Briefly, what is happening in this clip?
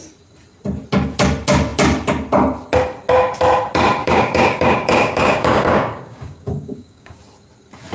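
A curved wooden piece being worked by hand in rapid back-and-forth strokes, wood rubbing on wood or abrasive.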